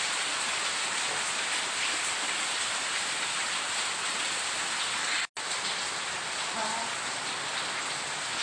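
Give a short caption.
Heavy rain pouring steadily.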